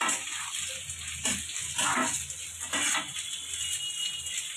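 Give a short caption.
A steel spatula scrapes and clinks against a black iron kadai as paneer cubes, onion and green capsicum are stir-fried, over a steady sizzle of hot oil.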